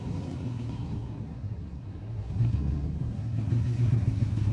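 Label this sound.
car engine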